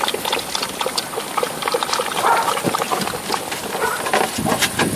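A puppy eating dry kibble from a plastic bowl: irregular small crunches and clicks. Near the end come denser scrapes and taps as its paws scramble over the boards and wire mesh.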